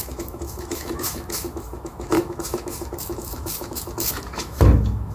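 Hand-pumped trigger spray bottle squirting in quick short hisses, about three a second, onto a sawdust-covered foam block. A single louder thump about four and a half seconds in.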